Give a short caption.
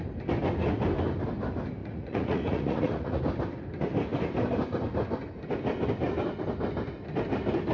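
A Norfolk Southern freight train's covered hoppers and tank cars rolling past close by, steel wheels clacking over the rail joints in a steady rhythm.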